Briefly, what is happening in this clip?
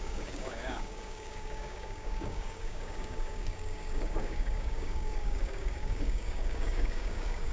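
Outboard engines running under way, with wind and rushing water over a steady low rumble.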